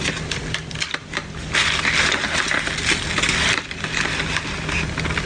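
Plastic packaging crinkling and crackling as it is handled and unwrapped, in irregular rustles and clicks with a brief lull about a second in.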